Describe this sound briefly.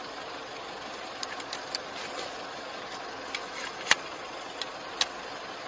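A car engine idling steadily, with scattered sharp clicks over it.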